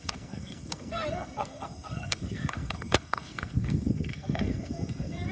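Sharp hits of a sepak takraw ball being kicked back and forth, the loudest about three seconds in, with players' voices calling out between the hits.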